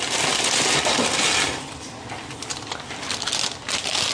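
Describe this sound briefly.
Plastic instant-ramen packet crinkling in spells as it is handled and emptied over the pot.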